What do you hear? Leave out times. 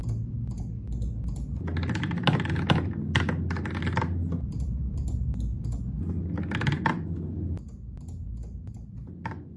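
LOFREE mechanical keyboard being typed on.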